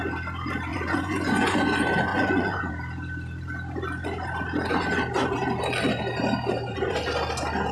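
Vehicle cabin noise while driving: a steady low engine hum with irregular rattling and occasional knocks, loudest about one and a half seconds in and again near the end.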